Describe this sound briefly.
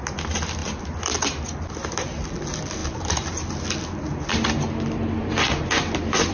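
Scissors snipping through plastic sack wrapping and the plastic crackling as it is pulled open.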